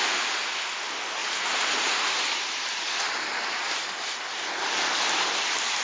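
Small waves breaking and washing up a sandy beach: a steady surf wash that swells and eases every few seconds.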